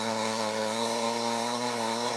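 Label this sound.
chainsaw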